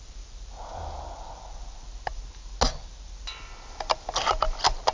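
Tokyo Marui VSR-10 G-Spec spring-powered airsoft sniper rifle firing one sharp shot about three seconds in. A quick run of clicks and metallic rattles follows as the bolt is cycled, compressing the spring for the next shot.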